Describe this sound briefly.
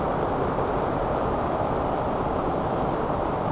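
Steady rushing cabin noise inside a jet airliner, an even roar with no changes in level.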